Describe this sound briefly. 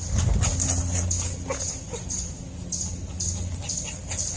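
Cairn terrier tearing around on grass, with dog sounds over a quick, irregular run of soft rustles and ticks.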